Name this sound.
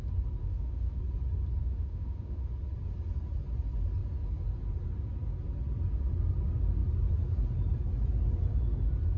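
car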